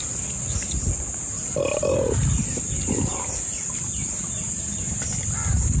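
Crickets chirring steadily and high-pitched, with a brief grunt-like voiced sound about two seconds in.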